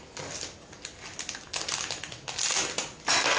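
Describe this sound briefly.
Crinkling and rustling of a small instant-yeast packet being handled and opened: a run of small crackles.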